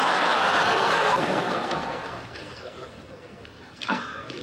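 Sitcom studio audience laughing, loudest at the start and dying away over about three seconds. A single camera shutter click comes about four seconds in.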